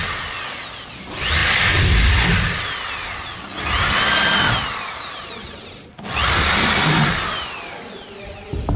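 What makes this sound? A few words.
electric drill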